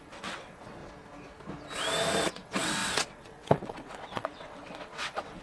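DeWalt 20V cordless driver run off-load twice in quick succession, a short motor whine each time that rises as it spins up, about one and a half seconds in. A few light clicks follow.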